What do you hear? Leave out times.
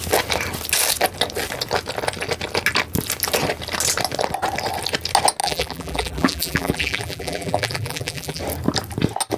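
Close-miked eating of raw red prawns and sea urchin roe: wet chewing, lip smacks and small crunches, one quick click after another.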